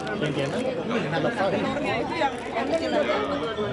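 Several people talking at once: overlapping chatter of a small group, with no other sound standing out.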